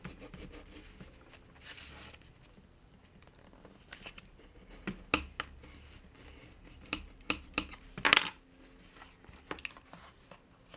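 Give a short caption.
Paper and small craft tools handled on a work table: scattered sharp taps and clicks with short bursts of paper rubbing and rustling.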